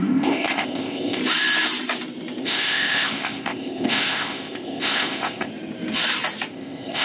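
Handheld corded electric drill run in about six short trigger bursts, each under a second, into a wooden board. A sharp knock comes about half a second in.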